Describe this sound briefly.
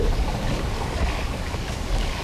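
Wind rumbling on the microphone aboard a small fishing boat, with a couple of faint knocks.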